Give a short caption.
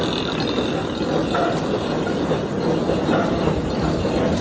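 Non-woven dental bib making and folding machine running: a steady mechanical hum with a continuous clatter of many light clicks from its rollers and cutting and folding mechanism.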